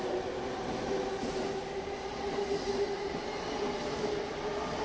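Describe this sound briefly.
E217-series electric train pulling away from a station: its traction motors give a whine that climbs steadily in pitch as it gathers speed, with wheels clacking over rail joints as the cars roll past.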